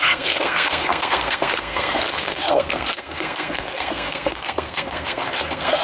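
Close-up eating sounds: a stream of wet chewing, lip-smacking and small crunching clicks from bites of a large roasted chunk of food.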